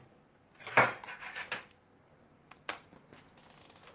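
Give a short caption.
Scattered clicks and knocks of handling at a computer desk: the phone being moved about and hands on the laptop and a mouse.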